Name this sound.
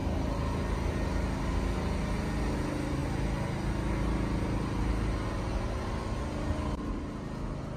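motor vehicle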